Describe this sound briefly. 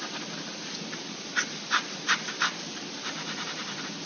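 Pen scratching on paper while drawing: faint short strokes.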